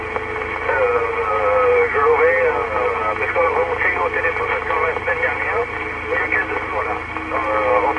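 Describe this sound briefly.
Another station's voice received over single sideband on a President Lincoln II+ CB radio, coming out of its speaker thin and band-limited. Hiss and a few steady interference tones run underneath.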